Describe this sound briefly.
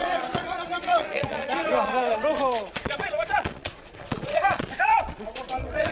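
Players and spectators talking and calling out during a basketball game, with a ball bouncing on the concrete court.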